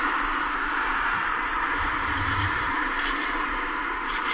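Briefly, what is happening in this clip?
Steel bricklaying trowel scraping mortar on a brick course in short, irregular strokes.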